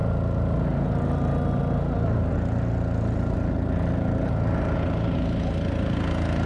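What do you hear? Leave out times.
Water trickling and splashing, with a few sharp clicks.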